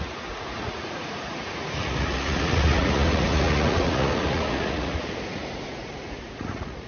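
Ocean surf: a wave breaking and washing up the beach, swelling about two seconds in, loudest around three seconds, then fading away.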